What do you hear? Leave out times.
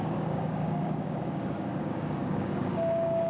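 Detroit Diesel engines of a crew boat running steadily at low power while it holds against the platform.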